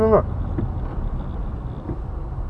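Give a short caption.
Steady low rumble of a car's engine and tyres on a winter road, heard from inside the cabin.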